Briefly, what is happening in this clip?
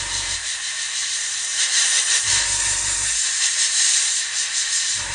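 Airbrush spraying white paint onto a plastic scale model.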